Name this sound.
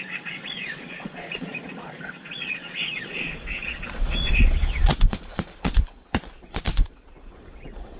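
shotgun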